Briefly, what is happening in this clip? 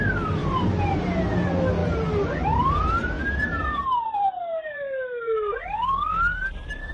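Police siren wailing.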